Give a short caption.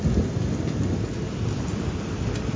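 Heavy rain pouring steadily.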